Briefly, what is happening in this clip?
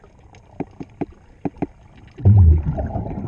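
Underwater.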